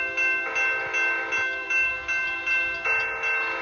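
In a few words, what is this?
crossing bell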